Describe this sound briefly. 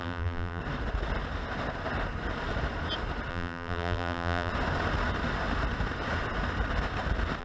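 Wind noise buffeting the microphone of a moving motorcycle, with the engine and road noise beneath it, steady throughout.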